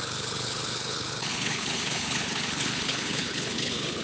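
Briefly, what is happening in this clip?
Petrol snowblower engine running steadily while the machine throws snow, with a fast even engine pulse.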